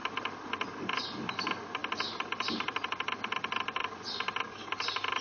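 Runs of quick faint clicks, several a second and coming in clusters, with a few short high chirps now and then.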